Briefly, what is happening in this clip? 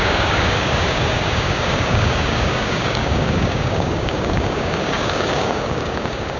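Quarry production blast: the explosive charges in the rock bench go off with a sudden loud bang a moment in.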